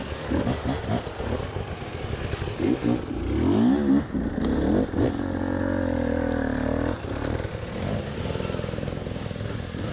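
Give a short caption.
Enduro motorcycle engine revving up and down with the throttle as it rides a rough forest trail.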